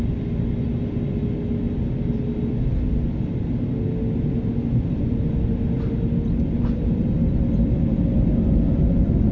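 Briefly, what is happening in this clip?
Airliner jet engines spooling up for the takeoff roll, heard inside the cabin: a steady rumble that grows louder.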